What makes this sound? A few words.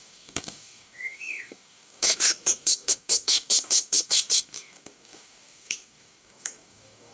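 clicking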